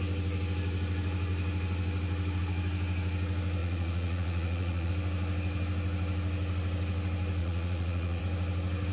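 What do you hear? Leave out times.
Large natural gas engine-generator running steadily while supplying about 300 kW to the grid: a constant deep drone at one unchanging pitch.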